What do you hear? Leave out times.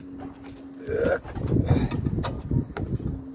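Hand tools and metal parts knocking and clinking in irregular bursts during engine repair work.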